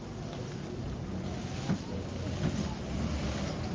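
Rally car engine running low and steady as a Škoda Favorit rally car rolls slowly up to the start ramp, with wind rumble on the microphone. There are two sharp knocks about two and two and a half seconds in.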